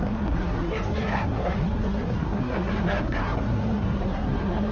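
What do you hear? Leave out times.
Loud, steady engine and propeller drone heard inside the cabin of a skydiving jump plane in flight.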